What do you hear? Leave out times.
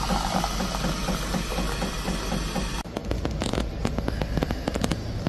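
Jura bean-to-cup coffee machine making a cappuccino, a steady hiss with a fast pulsing as it pumps and froths milk into the cup.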